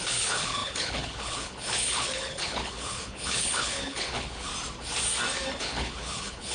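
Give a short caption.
1972 Heidelberg windmill platen press running, hot foil stamping sheets of card. It makes a rhythmic mechanical clatter of gripper arms, feeder and platen.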